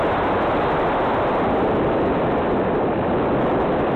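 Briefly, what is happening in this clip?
Loud, steady rush of airflow and motor-and-propeller noise, heard from a camera mounted on a radio-controlled L-4 Grasshopper model plane in low, fast flight, with no distinct engine note standing out.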